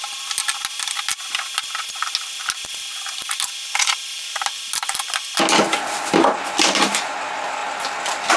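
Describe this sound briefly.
Workshop handling noise over a steady hiss. Scattered light clicks and taps come first.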